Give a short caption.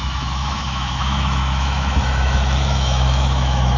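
Kubota tractor's diesel engine running steadily under load, pulling a rotary tiller through dry soil.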